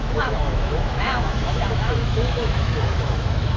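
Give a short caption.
Road traffic passing close by.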